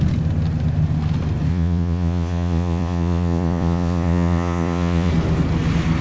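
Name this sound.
vehicle engine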